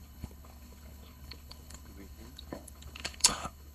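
A quiet stretch: a steady low hum with scattered faint clicks, and one sharper click about three and a half seconds in.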